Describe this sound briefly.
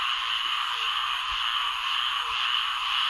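Swamp at night: a dense, steady frog chorus.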